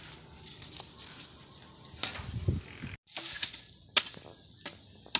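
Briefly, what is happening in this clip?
Cut bamboo tubes knocking and clacking as they are set upright one by one in a row.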